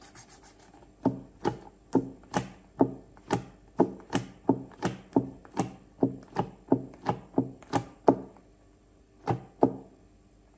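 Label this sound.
knocking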